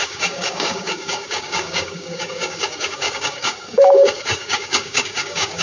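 Cauliflower being grated by hand on a stainless-steel box grater: a steady run of rasping strokes, about four a second. A brief hum-like sound about three and a half seconds in.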